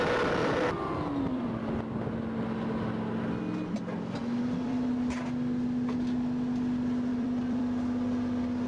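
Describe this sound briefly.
Armoured personnel carrier's engine running with a steady hum.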